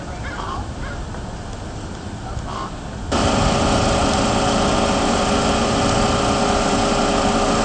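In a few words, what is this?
birds, car engine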